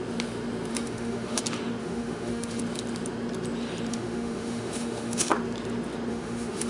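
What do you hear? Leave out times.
Thin insulated copper wires of a Cat5e cable being handled and straightened between the fingers: light rustling with scattered small clicks and ticks, over a steady low hum.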